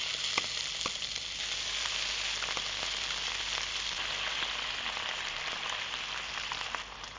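Slices of su ji, pressed-tofu "vegan chicken", sizzling loudly as they are laid into a hot oiled pan, with a few light taps as pieces go in. The sizzle starts suddenly and dies down about six and a half seconds in.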